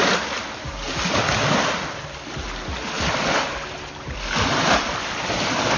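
Small wind-driven waves washing in against the lake shore in swells every second or two, with wind rumbling on the microphone.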